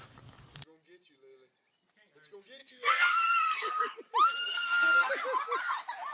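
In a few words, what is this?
screaming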